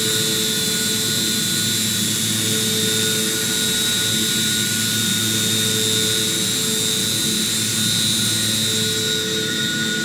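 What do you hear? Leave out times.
CNC machining centre milling a pocket in hardened C45 steel (42 HRC) with an end mill on an iMachining toolpath, the spindle turning at about 6,500 rpm.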